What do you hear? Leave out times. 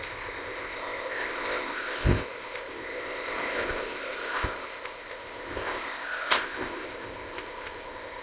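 Electric hand mixer running steadily, its beaters churning a thick mixture in a stainless steel bowl. The sound swells and eases as the beaters move through the mixture, with a few sharp clicks of the beaters striking the steel bowl.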